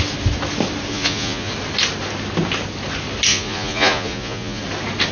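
Handling noise as a clip-on microphone is fitted to a cloth robe: about half a dozen short clicks and rustles at irregular intervals, over a faint steady hum.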